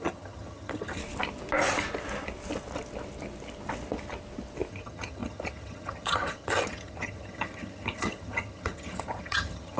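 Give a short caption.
Close-miked chewing and mouth sounds of someone eating bibimbap and Korean pancakes (jeon): a steady run of wet smacks and small clicks, with a few louder bites and spoon sounds spread through.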